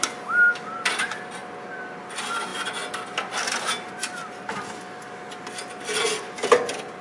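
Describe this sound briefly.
Steel bandsaw blade being worked by hand onto the wheels of a horizontal metal-cutting bandsaw: irregular scraping, rubbing and clicking of the blade against the wheels and housing, with a few short squeaks.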